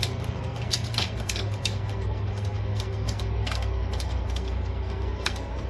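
Light scattered clicks and ticks of small metal nuts and fingers working as nuts are started by hand onto studs, a few sharper clicks standing out, over a steady low hum.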